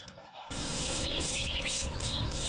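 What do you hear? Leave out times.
Wet concrete slurry pouring from a small mixer drum in four long spells of dense splashing noise, each cut off abruptly.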